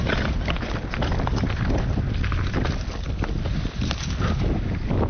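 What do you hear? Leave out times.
Wind buffeting the camera microphone while a mountain bike rolls down rocky, dirt singletrack, with a steady rush and a constant clatter of small knocks and rattles from the bike over rough ground. The noise eases off briefly a few times.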